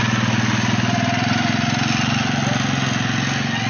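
A small step-through motorcycle's engine running as it rides away, its steady putter slowly fading.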